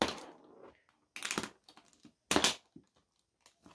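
Short plastic clicks and clatters from a B-Daman toy marble shooter being handled on a plastic tray: about four brief bursts with quiet gaps between.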